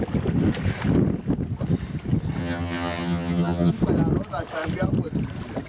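Wind buffeting the microphone over open sea, with water moving around a small wooden boat; a few brief voices in the background in the middle.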